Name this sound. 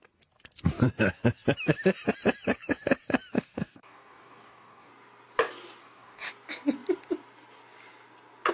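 laughter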